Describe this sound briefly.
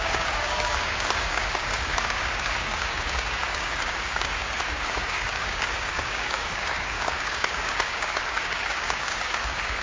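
Concert audience applauding, breaking out all at once as the final chord of the orchestra dies away and holding steady.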